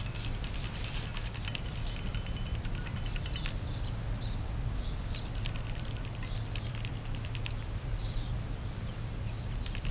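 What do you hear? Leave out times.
Cat crunching dry kibble from a bowl: irregular bursts of small rapid clicks, over a steady low hum, with a few faint chirps.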